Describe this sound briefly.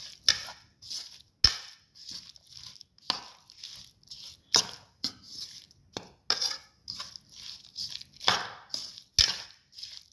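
Spoon stirring a moistened mix of sliced okra and chickpea flour in a bowl.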